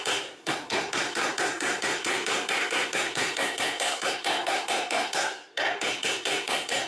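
Rapid, evenly spaced hammer-like taps, several a second, each with a short ringing tone, broken by two brief pauses.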